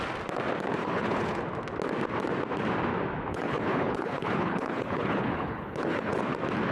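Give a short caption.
Aerial fireworks bursting in the sky.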